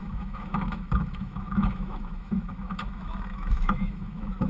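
Sailboat hull driving through choppy water, with water rushing and splashing along the side. About half a dozen sharp knocks come at irregular moments through it.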